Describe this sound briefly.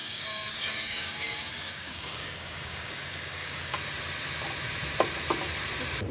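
Angle grinder with a cutting disc slicing through the rusted sheet steel of a truck's cab and wheel-arch panel: a steady high whine and hiss.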